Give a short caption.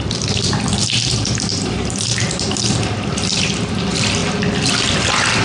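Water poured from a plastic jug splashing and dripping over a wet, shampooed kitten in a washbasin, in uneven splashes and trickles.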